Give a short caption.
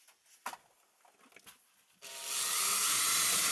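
Cordless drill-driver driving a screw through a wooden batten into the wall panel.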